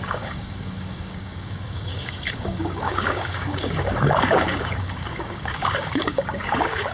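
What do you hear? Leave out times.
Kayak paddle strokes: the blades dip and splash, and water drips and trickles off them, with a steady high buzz of insects underneath.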